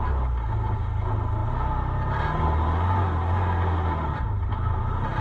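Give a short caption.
Arctic Cat Wildcat side-by-side driving over a dirt trail, heard from inside the open cab. The engine runs steadily.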